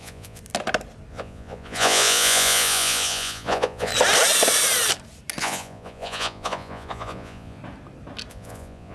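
Cordless electric screwdriver running in two bursts of about a second each, its whine rising and falling as it backs screws out of an electric fan's plastic switch housing. Light clicks and taps follow as the plastic cover is handled.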